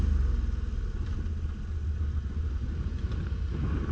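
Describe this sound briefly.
ATV engine running with the throttle rising and falling, a steady low rumble throughout.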